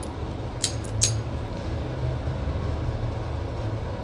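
Two short, sharp metallic clicks about a second in, from steel governor parts of a Hino J08C diesel fuel injection pump being handled and fitted together, over a steady low hum.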